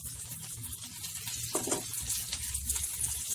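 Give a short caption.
Marinated chicken pieces sizzling and crackling in hot melted butter in a nonstick frying pan. The sizzle grows louder as more pieces are laid in.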